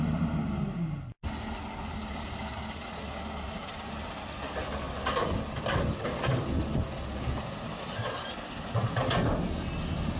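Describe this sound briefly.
Tracked hydraulic excavator working a trench: its diesel engine runs steadily while the steel bucket digs, with repeated clanks and scrapes of metal against earth and stones.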